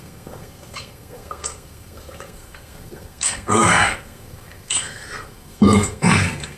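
A man burping several times in quick succession after gulping a drink, the burps loud and starting a little past halfway; faint swallowing clicks come before them.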